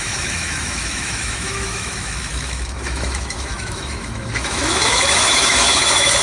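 Homemade electric bicycle's motor drive running, with a mechanical ratcheting, gear-like clatter. About four and a half seconds in, a rising whine comes in and the sound grows louder as the motor speeds up.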